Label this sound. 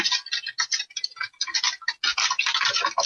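computer mouse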